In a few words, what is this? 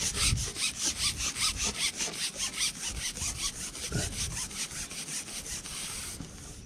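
scraping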